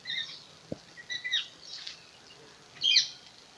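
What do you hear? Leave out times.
Parrots calling: a string of short, high-pitched calls repeated in quick groups, with a few sharp clicks in between.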